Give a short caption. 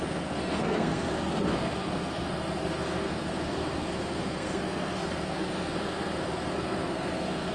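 KiHa 185 diesel railcar idling at a station stop, a steady engine hum heard from inside the car.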